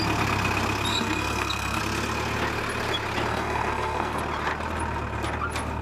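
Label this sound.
truck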